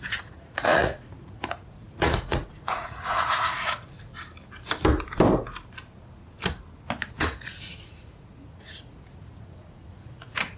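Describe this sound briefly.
Small magnetic balls clicking as they snap together, in sharp irregular clicks, broken by a few short rattles of many balls rolling and rubbing against one another.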